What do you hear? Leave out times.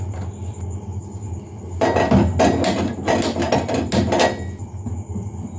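Dry penne pasta poured from a plastic packet into a steel pot of water.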